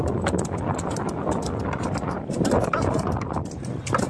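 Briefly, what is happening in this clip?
Motorcycle engine running steadily while riding alongside a trotting water buffalo pulling a two-wheeled racing cart on tarmac, with wind noise and hoofbeats.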